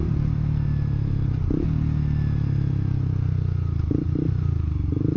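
Yamaha R15 v2's single-cylinder engine running while the motorcycle is ridden. It breaks off briefly about two seconds in and twice around four seconds in, and gets louder near the end.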